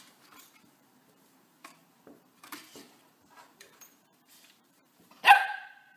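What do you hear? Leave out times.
Corgi puppy's claws tapping on wooden stairs as it climbs.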